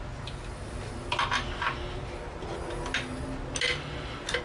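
Scattered small clicks and knocks of hands working parts in a car's engine bay: a quick cluster about a second in, then single knocks, the loudest about three and a half seconds in.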